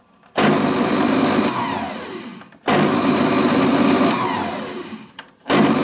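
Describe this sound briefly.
Moulinex Masterchef 750 Duotronic food processor's 500 W motor running with an empty bowl.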